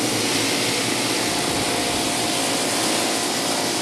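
Pressure washer running, its jet spraying onto a rider's boots and motocross kit: a loud, steady hiss of water over the hum of the washer's pump.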